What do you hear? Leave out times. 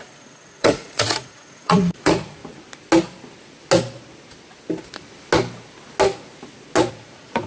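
Machete blade chopping into a green bamboo pole.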